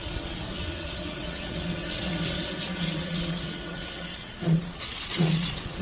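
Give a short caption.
Small narrow-gauge Hunslet steam locomotive standing with steam up, its steam hissing steadily and swelling louder in spells, over a low steady hum.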